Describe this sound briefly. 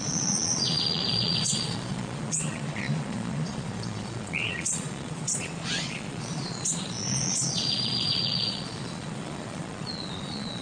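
Outdoor bird calls: many short, sharp, high chirps.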